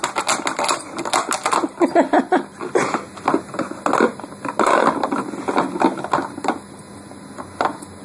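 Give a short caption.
Hard plastic of a cat track toy clicking and rattling under a puppy's teeth and paws.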